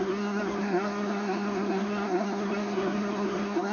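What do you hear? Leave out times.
Atlas Copco GA-11 rotary screw air compressor with its 15 hp electric motor running loaded, sound-enclosure panels off, building up pressure in its tank. A loud, steady hum made of a low drone and a higher tone above it, unchanging throughout.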